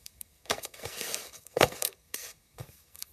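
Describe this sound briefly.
Fingers scratching at and peeling back the printed plastic protective film on a Samsung Galaxy Tab 4 tablet's screen.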